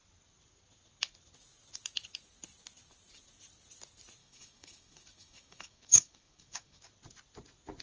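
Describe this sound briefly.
Small plastic makeup containers and lipstick tubes clicking and tapping as they are opened, handled and set down.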